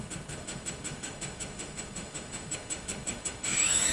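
Handheld 3D printing pen's filament-feed motor running, pulsing about seven times a second with a high whine as it drives ABS filament through. About three and a half seconds in, it changes to a steady, louder high whirr.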